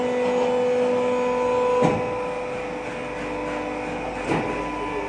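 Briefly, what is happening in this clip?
Hydraulic press brake's power pack running: a steady electric-motor and pump hum with a high, even whine.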